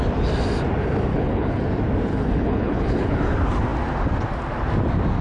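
Steady wind rumble on the microphone, a dense noise heaviest in the low end, with no clear event standing out.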